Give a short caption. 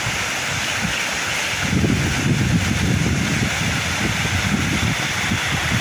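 River water running over a rocky bed, a steady rushing hiss, with irregular low gusts of wind buffeting the microphone.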